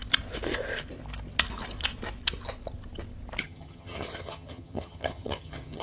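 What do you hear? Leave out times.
A person chewing and crunching mouthfuls of cooked leafy greens, raw shredded cabbage and rice eaten by hand, with many sharp, irregular crunches.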